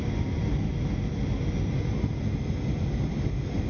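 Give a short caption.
Boeing 737-800's CFM56-7B turbofan engines and airflow heard inside the cabin during the descent on approach: a steady low rumble with a faint steady whine above it.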